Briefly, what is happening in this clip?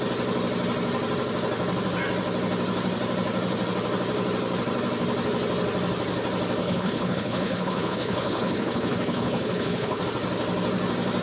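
Steady drone of shop machinery running in a car paint booth: a constant hum with an even hiss over it, unchanging throughout.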